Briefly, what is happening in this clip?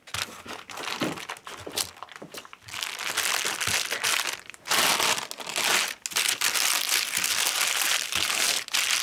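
Baking parchment crinkling and rustling as it is folded and pressed by hand over a layer of caramelized chopped nuts, with brittle crackling from the hardened nut mix; it comes in long irregular stretches with brief pauses.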